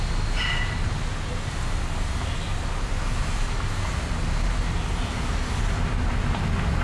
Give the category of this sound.
Soundscapes > Urban